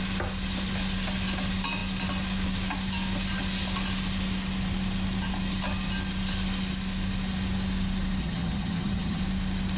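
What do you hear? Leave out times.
Tomato wedges frying in hot oil in a stainless steel pot.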